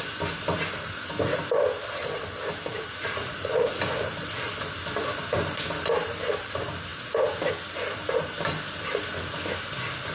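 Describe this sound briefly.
A wooden spoon stirs food in a pot on the stove, scraping and knocking against the pot in irregular strokes, over a steady sizzle of frying.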